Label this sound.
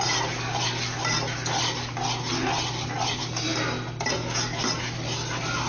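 spoon stirring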